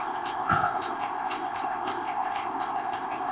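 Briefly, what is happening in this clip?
A mechanical clock ticking evenly and quietly over a steady hum.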